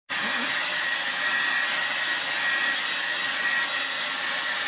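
Handheld electric hair dryer blowing steadily: an even rush of air with a thin, steady whine, coming in abruptly just after the start.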